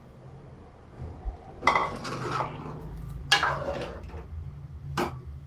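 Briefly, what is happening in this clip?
Metal ladle stirring a thick dal and pumpkin curry in an aluminium pot, scraping and knocking against the pot's side.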